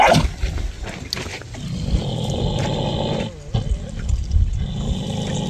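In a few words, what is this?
dog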